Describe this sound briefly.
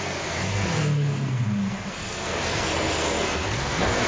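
Lamborghini Aventador's V12 engine running and being revved.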